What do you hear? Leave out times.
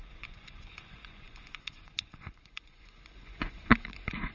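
Storm surf and wind at the water's edge, picked up by a GoPro HD camera.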